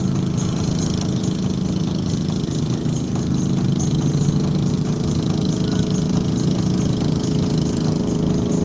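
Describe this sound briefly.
An engine running steadily at an even pitch, a low drone.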